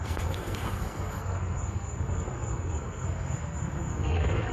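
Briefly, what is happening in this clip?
Insects trilling steadily in the surrounding grass, one high, rapidly pulsing note, over a low rumble from a handheld phone's microphone.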